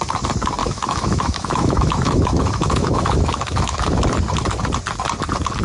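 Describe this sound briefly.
Hoofbeats of a gaited molly mule clip-clopping on a concrete street as it is ridden at a steady, even gait, the strikes running on without a break.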